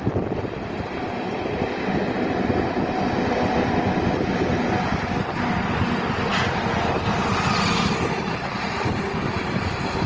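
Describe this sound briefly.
Heavy goods truck driving toward and past on a highway: steady diesel engine and tyre noise over road traffic.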